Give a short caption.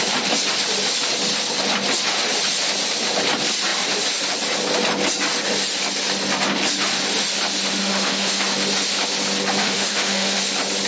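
TOU rotary pre-made pouch packing machine running: a loud, steady hiss over a constant hum, with frequent irregular clicks and knocks from its pouch grippers and turntable.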